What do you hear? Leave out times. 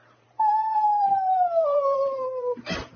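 A woman yawning aloud.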